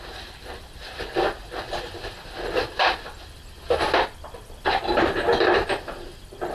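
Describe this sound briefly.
Small hand tools from the lathe's accessory toolbox clinking and knocking as they are picked out and handled.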